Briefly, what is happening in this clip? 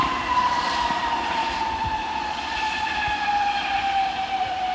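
Jet airliner's engines whining over a steady rumble, the whine sliding slowly and evenly down in pitch as the sound fades.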